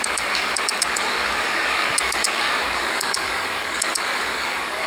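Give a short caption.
Motor-vehicle noise.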